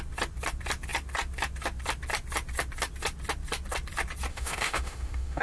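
A tarot deck being shuffled in the hands, the cards clicking in a steady rhythm of about five a second until they stop about four and a half seconds in.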